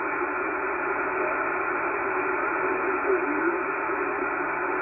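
Kenwood HF transceiver's speaker hissing with steady band noise, cut off above about 2.5 kHz by the receiver's sideband filter, as the VFO knob is tuned across the 75-metre phone band in lower sideband. Faint, garbled sideband voice comes through now and then.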